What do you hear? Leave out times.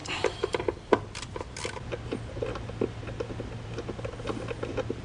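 Hand tools clinking against metal in a car's engine bay.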